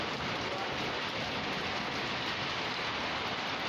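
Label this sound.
rain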